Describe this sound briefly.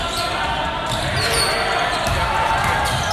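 Live basketball in a gym: a basketball bouncing on the hardwood court and other short knocks from play, over an indistinct hubbub of spectators' voices echoing in the hall.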